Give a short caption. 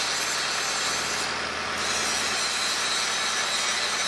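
Crane engine and hoist running steadily, with a rough even noise throughout and small shifts in pitch, while a single-rope grab bucket is hoisted out of a sand pile and lowered back into it.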